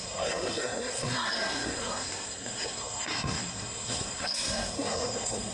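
A futsal ball being kicked and bouncing on a concrete court, with two sharp thuds, the louder one about halfway through, over players' and spectators' shouts.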